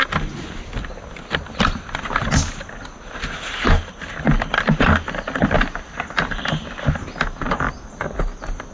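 A string of irregular knocks and clicks from handling and moving about, with a short rasping noise near the end.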